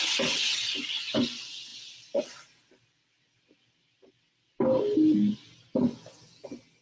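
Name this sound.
griddle sizzle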